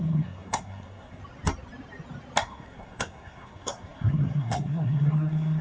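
Computer mouse clicking about seven times, roughly once a second, with a faint low hum underneath at the start and again over the last second and a half.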